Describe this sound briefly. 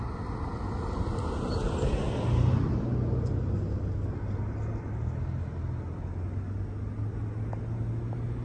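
A car passes on the road.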